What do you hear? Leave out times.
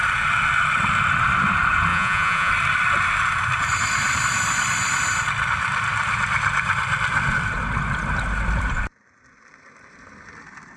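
Underwater sound picked up on a dive camera: muffled water noise with gurgling and a few scrapes and knocks, broken by sudden cuts.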